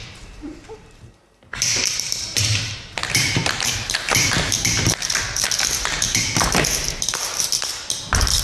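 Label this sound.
footsteps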